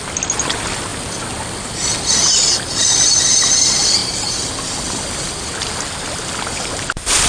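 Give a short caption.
Calm, shallow seawater lapping and trickling over a coral-rock shoreline, a steady watery wash.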